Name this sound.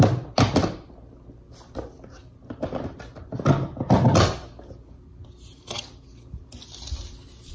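vacuum cleaner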